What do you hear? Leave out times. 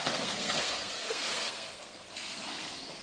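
Two people falling together into a swimming pool.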